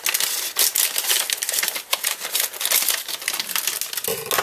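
Kitchen scissors snipping across the top of a plastic steamable bag of sweet corn, the bag crinkling and crackling with rapid, irregular clicks as it is cut open.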